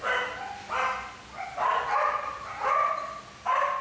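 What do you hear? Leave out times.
A border collie puppy barking repeatedly in short, high-pitched barks. The barks come in quick runs.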